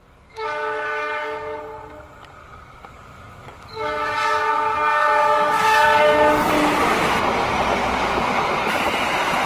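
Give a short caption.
KA Argo Wilis passenger train: its diesel locomotive sounds two horn blasts.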